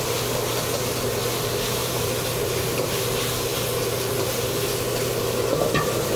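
Minced pork in sauce sizzling as it is stir-fried in a wok, a steady frying hiss as the moisture cooks off, with the utensil stirring and a few light scrapes or knocks around five and a half seconds in.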